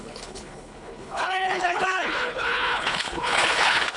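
A voice shouting at the slalom start, a quick run of rising and falling calls about one and a half seconds in, then fainter calls. Near the end comes a steady hiss of slalom skis scraping over hard snow.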